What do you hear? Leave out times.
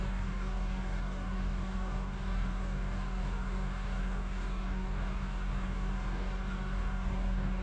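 Engine of heavy construction equipment running steadily.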